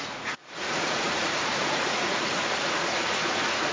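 Muddy floodwater rushing steadily, with a short break just over half a second in.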